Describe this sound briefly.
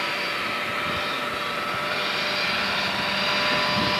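Radio-controlled model helicopter with a small combustion engine running at flying speed, a steady high-pitched engine and rotor whine.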